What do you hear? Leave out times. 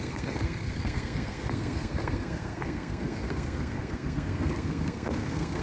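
Outdoor street ambience: a steady low rumble.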